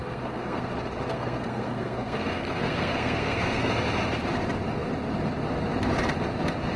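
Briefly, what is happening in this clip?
Truck's diesel engine running steadily under road and tyre noise, heard from inside the cab.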